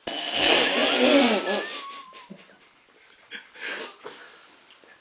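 A man bursts into a loud, wheezing laugh for about a second and a half, then it trails off into fainter stifled giggles behind his hand.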